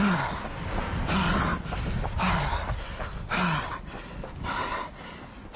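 A runner breathing hard mid-race: a heavy, partly voiced exhale about once a second, six in all, over a steady low rumble.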